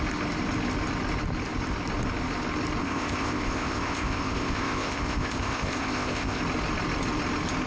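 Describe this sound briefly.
John Deere tractor's diesel engine idling steadily, with faint irregular ticks over the drone.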